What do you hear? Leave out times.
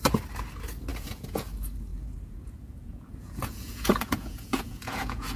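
A cardboard burger box being opened and handled, with scattered light scrapes and clicks of the card flaps as the burger is lifted out.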